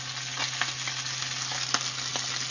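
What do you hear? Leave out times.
Hot oil sizzling around whole mackerel frying in a stainless steel pan, with frequent sharp pops and crackles. A steady low hum runs underneath.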